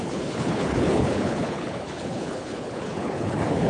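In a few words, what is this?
rushing noise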